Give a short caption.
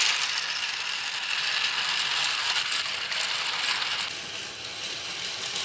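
Plarail battery-powered toy trains running on plastic track.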